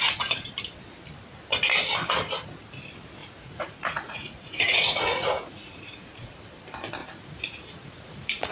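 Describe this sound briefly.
Steel ladle scraping and clinking against a kadhai and steel bowls while chicken curry is stirred and served out, in irregular taps and short scrapes.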